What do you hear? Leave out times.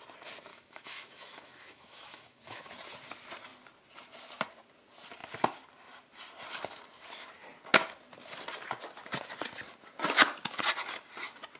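Hands opening a small cardboard box and pulling out a rubber bicycle inner tube: irregular rustling and scraping of cardboard, with scattered sharp clicks and knocks as the flaps are folded back.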